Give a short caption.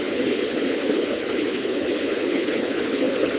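Mountain waterfall and stream cascading over rocks: a steady rush of water.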